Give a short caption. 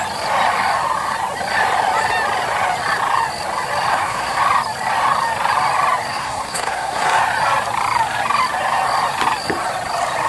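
A dense, unbroken chorus of many calling wetland animals.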